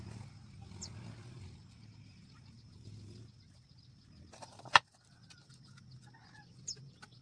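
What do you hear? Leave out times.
Wooden boards knocking and clicking against a tabletop as they are handled and fitted together into a small box.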